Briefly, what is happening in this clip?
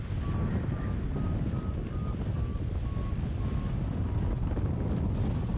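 Steady wind rushing over the microphone in flight.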